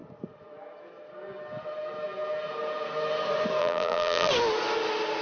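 Racing motorcycle approaching on the road course, its steady high engine note growing louder, then passing close by about four seconds in with a sharp drop in pitch. A second bike is close behind near the end.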